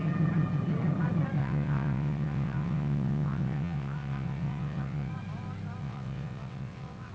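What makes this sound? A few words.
crowd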